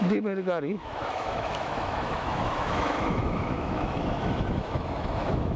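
Steady rushing of wind and road noise on a moving motorcycle's helmet-mounted microphone, with the bike's engine underneath. It builds about a second in, after a few spoken words.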